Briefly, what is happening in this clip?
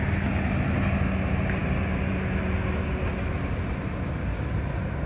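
A heavy road vehicle going past close by.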